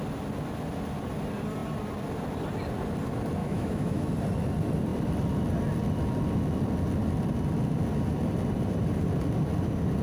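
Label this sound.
airplane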